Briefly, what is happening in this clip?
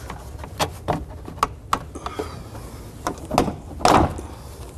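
Plastic rear quarter interior trim panel of a Dodge Caliber being worked free by hand: scattered clicks and knocks of the trim and its retaining clips.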